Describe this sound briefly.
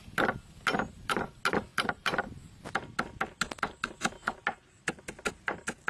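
Cleaver chopping ginger on a thick wooden chopping block.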